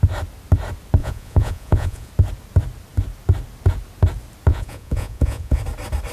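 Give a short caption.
Colored pencil scratching on drawing paper while shading.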